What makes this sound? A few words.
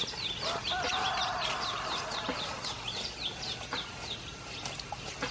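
rooster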